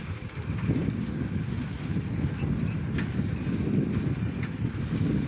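Wind buffeting the microphone of a phone riding on a moving bicycle: a heavy, uneven rumble, with a few faint ticks around the middle.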